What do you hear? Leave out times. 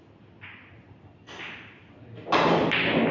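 Pool balls on a pool table during a shot: a series of sharp clacks and knocks as the balls strike one another and the cushions.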